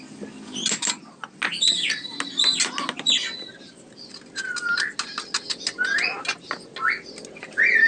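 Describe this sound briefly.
Sharp clicks and knocks of bricklaying, a steel trowel tapping and bricks being set down, in several quick clusters.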